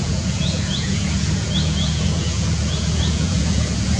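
A bird giving short high chirps in pairs, three pairs about a second apart, over a steady low background rumble.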